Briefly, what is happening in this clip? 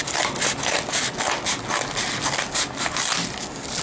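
Scissors snipping along the edge of a paper mailing envelope, with the paper crinkling and crackling as it is handled and pulled open: a rapid run of sharp crackles and snips.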